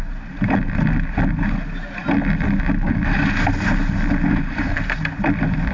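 A surf boat is rowed through breaking surf, with wind buffeting the boat-mounted microphone over the rush of water and irregular slaps and knocks on the hull. About three and a half seconds in, a wave breaks over the side with a hissing splash of spray.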